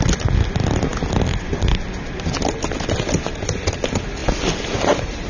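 Rustling and light scratching of bedding and clothing close to the microphone as a pet rat crawls over a blanket and is handled: a run of short scratchy crinkles that dies down near the end.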